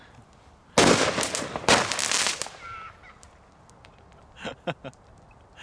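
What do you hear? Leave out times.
Category 1 crackling balls (knetterballen) going off in bursts of rapid crackling.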